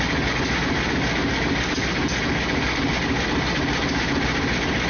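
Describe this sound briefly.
Miniature model passenger train running along its track.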